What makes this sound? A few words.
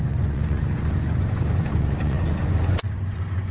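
vehicle engine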